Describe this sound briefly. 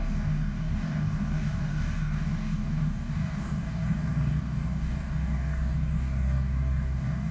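Turboprop engines and propellers of a de Havilland Canada DHC-6 Twin Otter floatplane running steadily at low taxi power, heard from under the wing. The deep drone carries a high turbine whine that wavers slowly up and down in pitch.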